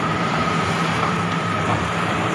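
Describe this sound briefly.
Kobelco SK350 crawler excavator working.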